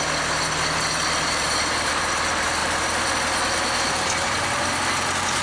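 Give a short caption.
Hunslet four-wheel diesel-hydraulic locomotive's engine running steadily as it hauls a short freight train past, with the wagons rolling along the track behind it.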